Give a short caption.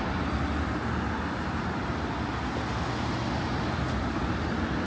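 Steady city road traffic.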